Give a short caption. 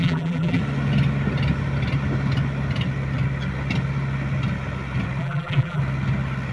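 Swaraj 843 XM tractor's three-cylinder diesel engine running hard under load, straining to pull a trailer loaded with sand that is stuck in soft sand.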